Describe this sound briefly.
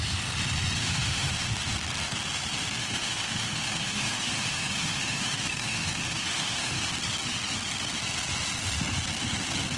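Fox Fireworks Koi Fish ground fountain firework burning.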